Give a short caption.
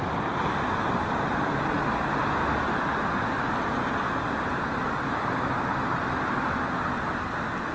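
Steady background din of distant road traffic, an even rushing noise without breaks.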